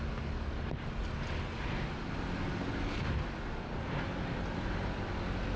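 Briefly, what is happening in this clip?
Off-road 4x4 vehicle driving slowly over a rough trail: a steady engine and drivetrain hum over a low rumble.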